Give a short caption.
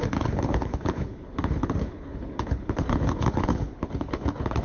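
Fireworks display going off: rapid, overlapping bangs and crackles with no break.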